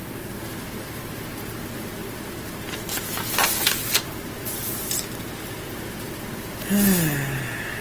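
Steady background hiss. In the middle come a couple of seconds of light rustling and metallic jingling from bracelets and jewelry as hands move. Near the end a woman gives one short hum that falls in pitch.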